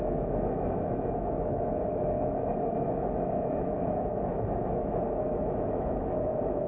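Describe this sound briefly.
Tokyu 9000 series electric train with early Hitachi GTO-VVVF control, heard from inside while running at speed: a steady rumble of wheels on rail, with a whining tone that drifts slightly up and down in pitch.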